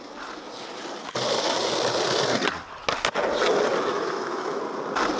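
Skateboard wheels rolling on smooth concrete, getting louder as the board picks up speed. Near the middle the rolling briefly drops out and comes back with sharp clacks as the board lands a kickflip, then rolls on.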